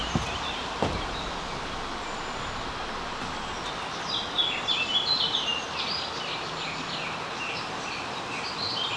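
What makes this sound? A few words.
birds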